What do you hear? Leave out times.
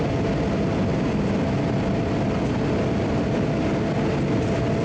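Steady cabin noise inside an Embraer E170 in flight: the drone of its wing-mounted GE CF34-8E turbofans and the rush of air past the fuselage, a low rumble with a steady mid-pitched hum on top.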